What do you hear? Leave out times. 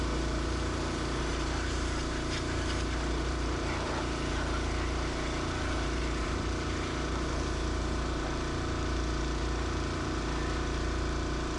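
An engine running steadily at one constant speed, an unbroken mechanical hum with a low rumble.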